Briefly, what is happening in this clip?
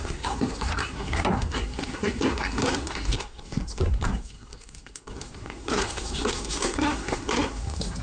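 Close-miked chewing and crunching of Cheetos-crusted fried chicken.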